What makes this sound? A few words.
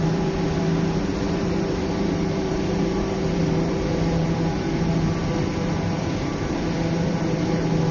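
spinning machinery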